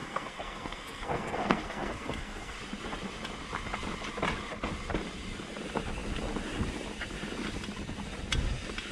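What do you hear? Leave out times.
Mountain bike riding down a dirt singletrack: tyres on dirt with frequent rattles and knocks from the bike over bumps, and a low wind rumble on the microphone.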